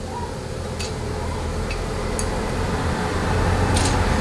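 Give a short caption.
Light metal clicks and taps, about six in all, from a feeler gauge being slid under a straightedge laid across a Ford C6 transmission pump cover to check it for flatness.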